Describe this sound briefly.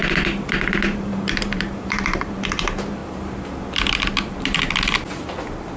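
Mechanical keyboard with PBT keycaps (PBTFANS Deep Sea Predator) and no case foam being typed on.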